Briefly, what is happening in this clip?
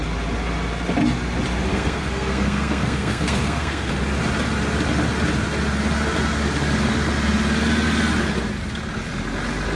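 Kubota diesel engine running steadily off camera.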